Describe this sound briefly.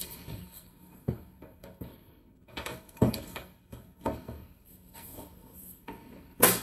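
A computer tower's side panel being handled and fitted back onto the case: a series of knocks, clatters and scrapes.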